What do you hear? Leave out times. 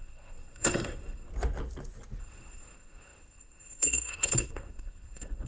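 Steel wrenches clicking and clinking on a flywheel puller as it is turned to draw the generator rotor off a 50cc pit bike engine's crankshaft. Scattered light metal taps.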